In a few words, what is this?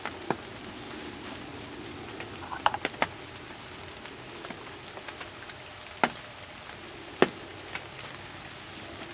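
taps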